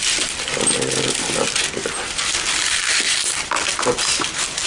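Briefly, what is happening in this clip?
Sheets of paper rustling and crinkling as they are folded and creased flat by hand on a tabletop, in short, irregular crackles.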